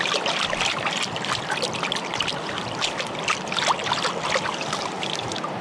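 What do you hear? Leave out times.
Hands splashing in shallow shoreline water, with many small, irregular splashes and drips.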